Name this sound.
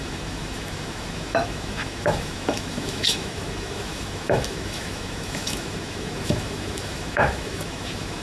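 food packet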